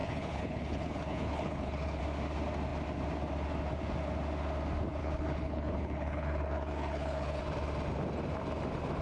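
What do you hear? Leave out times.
Zetor Forterra 140 HSX tractor's diesel engine running steadily under load while ploughing.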